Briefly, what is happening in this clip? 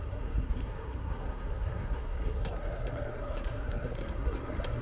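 Ride on an electric scooter: a steady low rumble with a faint steady whine and scattered small clicks.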